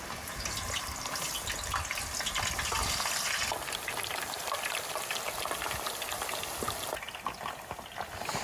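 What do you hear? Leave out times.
Potato chips deep-frying in hot oil in a wire basket: a steady crackling sizzle full of sharp pops.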